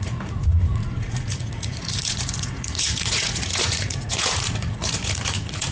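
Foil wrapper of a Topps Chrome football card pack being torn open and crinkled by hand, a run of crackling rustles from about two seconds in until near the end. A dull low thump about half a second in.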